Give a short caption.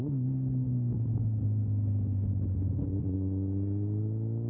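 2013 Kawasaki Ninja ZX-14R's inline-four engine through Yoshimura aftermarket mufflers while riding: revs rise steadily again and again, each pull ending in a sudden drop in pitch, with slower falls in pitch as it slows between curves.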